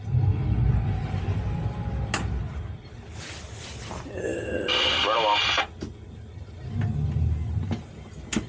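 A boat's squeaky steering helm groaning in two stretches as the wheel is turned. About four and a half seconds in there is a sharp, wavering squeal, and a few clicks are scattered through.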